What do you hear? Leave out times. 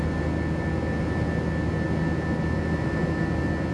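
Airbus A321 jet engines running steadily during the climb after takeoff, heard inside the cabin beside the engine: a constant roar with several steady humming tones over it.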